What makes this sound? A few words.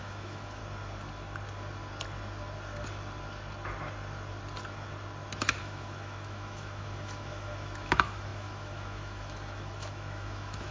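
spoon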